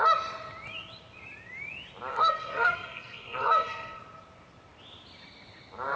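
Canada geese honking: five loud honks at uneven gaps, two of them close together in the middle and the last one after a longer pause.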